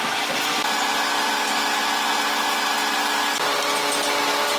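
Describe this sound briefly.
A machine running steadily, a hum of several held tones that shifts pitch a few times, with a few light clicks over it.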